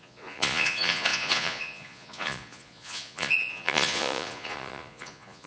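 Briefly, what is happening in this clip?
A 2.5-ton aluminum and steel floor jack being pulled across a concrete floor: its wheels rolling and scraping, with metal rattles and short squeaks, in four or five spells.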